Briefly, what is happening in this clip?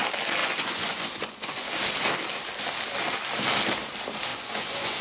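Plastic packaging crinkling and rustling steadily as purchases are rummaged through and a pack of clear polyethylene bags is pulled out.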